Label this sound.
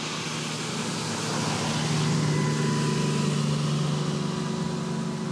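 boat engine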